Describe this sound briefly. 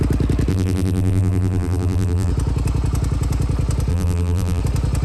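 Suzuki SV400 (VK53A) 90-degree V-twin idling steadily through a modified aftermarket exhaust.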